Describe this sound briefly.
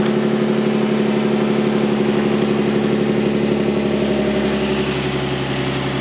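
Nissan 350Z's 3.5-litre V6 idling, its speed stepping down and back up a few times, with an exhaust leak still blowing at the joint where the right-bank manifold meets the cat despite its nuts having been tightened.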